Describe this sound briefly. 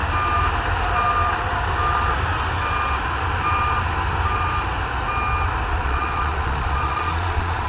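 Heavy earthmoving machines running steadily with a low engine rumble.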